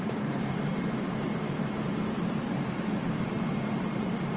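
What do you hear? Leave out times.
Steady high-pitched drone of insects such as crickets over a low steady background hum.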